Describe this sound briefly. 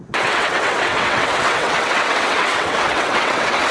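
Steady scraping rush of sliding fast down icy, crusted snow, heard close up from the slide itself.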